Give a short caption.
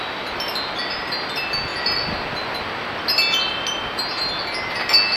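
Scattered high ringing notes in irregular clusters, several pitches at once.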